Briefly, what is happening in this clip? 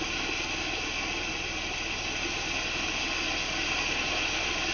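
A shower running: a steady hiss of spraying water on an old film soundtrack.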